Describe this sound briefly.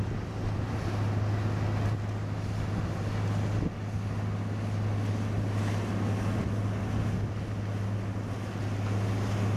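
Steady low drone of a container ship's engine as it passes close by, with wind buffeting the microphone and the wash of water at its bow.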